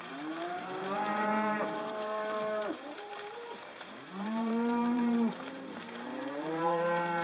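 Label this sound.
cattle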